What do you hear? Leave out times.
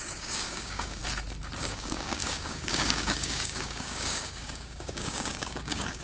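Woven plastic feed sacks and a plastic sheet crinkling and rustling as they are handled and emptied.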